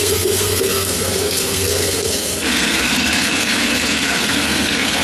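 Shower head spraying water against a tiled wall, a steady hiss that grows brighter about halfway through and cuts off suddenly just before the end.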